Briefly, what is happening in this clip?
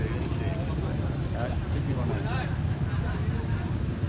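Outdoor street-market ambience: scattered background voices over a steady low rumble.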